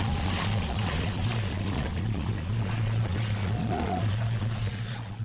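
Water washing along the hull of a kayak under way, over a steady low hum.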